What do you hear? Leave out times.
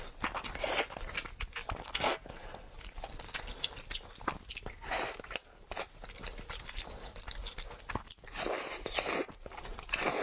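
Close-miked eating of braised pork belly and thick noodles: many wet mouth clicks and chewing smacks, with several longer, louder slurps.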